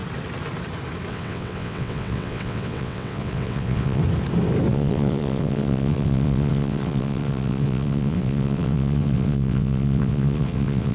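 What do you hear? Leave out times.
Steady rain falling through a thunderstorm.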